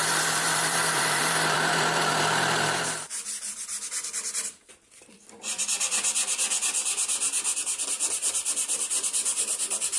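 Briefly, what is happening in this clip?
Belt grinder running while a hardened stainless steel knife blade is pressed flat against the belt, grinding the heat-treat discolouration off its flats; the grinding hiss over the motor hum swells and drops as the blade is pressed on and lifted.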